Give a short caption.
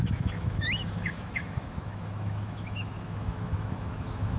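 Javan mynas give scattered short, rising chirps.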